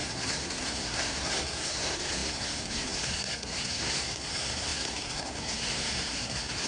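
A sparkler burning with a steady, quiet fizzing hiss and a few faint crackles.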